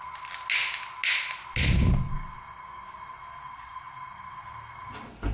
Gas Stove Fire Start Lighter 1
Lighting a stove with a barbeque lighter. Flame swoosh gives a great stereo image!
barbeque, light, camp, cooking, spark, fire, swoosh, gas, switch, burn, ignite, flammable, flame, burning, stove, lighter